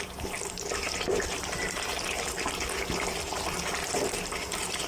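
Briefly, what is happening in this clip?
A spoon stirring thick chicken masala gravy in a pan, with a soft wet sizzle and a few sharp clicks of the spoon against the pan.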